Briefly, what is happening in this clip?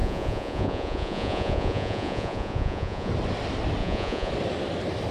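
Sea waves breaking and washing against jetty rocks, a steady rushing surf that swells and eases, with wind buffeting the microphone.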